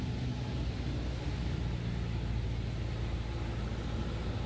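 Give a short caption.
Steady drone of a Cessna 172's piston engine and propeller heard from inside the cabin on approach, an even hum with a constant low note.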